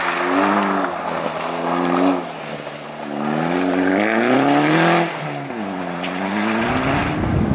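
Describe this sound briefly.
Opel Corsa OPC rally car at full effort on a gravel stage.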